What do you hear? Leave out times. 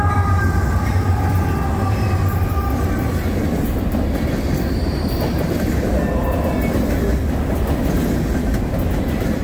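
Norfolk Southern freight train passing close.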